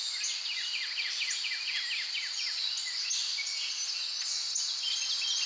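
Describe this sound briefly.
Outdoor natural ambience: several birds chirping and trilling over a steady, high-pitched insect drone.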